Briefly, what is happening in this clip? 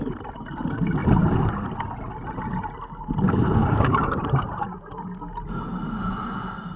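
Scuba regulator breathing underwater.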